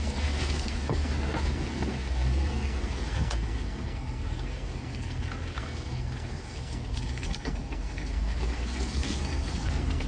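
Jeep Gladiator crawling slowly down a rutted dirt trail: a steady low engine rumble, with scattered crunches and clicks of tyres over rocks and gravel.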